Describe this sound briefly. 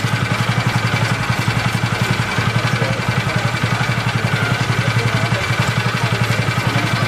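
Electric fish scaler running steadily with a low hum and a fast, even rattle as it strips the scales off a parrotfish.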